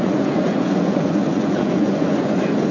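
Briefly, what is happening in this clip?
Cabin noise inside a Boeing 767-200 rolling out on the runway after landing, spoilers raised: a steady low rumble.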